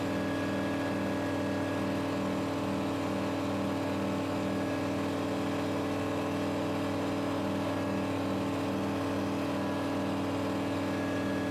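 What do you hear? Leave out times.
Flight Design CTSW microlight's Rotax 912 flat-four engine and propeller at full power for take-off and climb-out, heard from inside the cockpit.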